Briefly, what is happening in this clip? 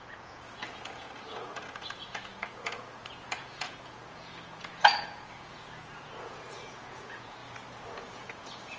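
Outdoor backyard ambience with scattered small clicks and knocks from a wooden fence gate being opened and passed through.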